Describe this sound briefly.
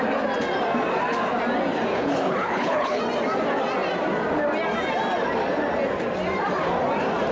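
Crowd chatter: many people talking at once, a steady babble of overlapping voices with no single voice standing out.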